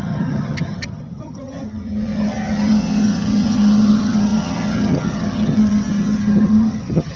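A long, loud horn blast on one steady low note, starting about one and a half seconds in and lasting about five seconds before cutting off, over crowd voices.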